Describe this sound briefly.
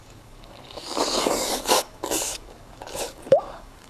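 Biting into and tearing meat from a roasted chicken drumstick.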